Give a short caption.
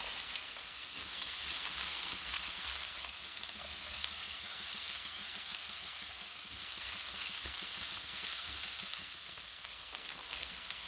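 Chopped green onion, onion, diced Spam, king oyster mushroom and rice sizzling as they stir-fry in hot oil in a nonstick pan; a steady frying sizzle.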